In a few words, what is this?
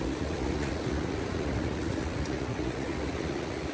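surf and wind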